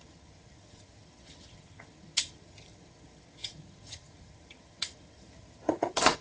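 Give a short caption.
Scattered sharp clicks and light knocks from handling a Canon EOS M50 mirrorless camera, its lens and lens caps.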